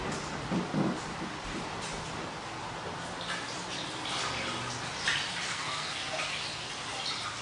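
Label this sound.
room noise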